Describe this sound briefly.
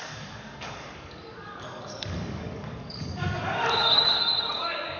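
Basketball being dribbled and bouncing on a hardwood gym floor, with sharp knocks and players' and spectators' voices echoing in a large hall.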